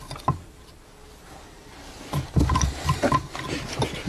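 Hand carving gouge cutting into a wooden block: a sharp cut about half a second in, a quiet pause, then a quick cluster of short crisp cuts and scrapes.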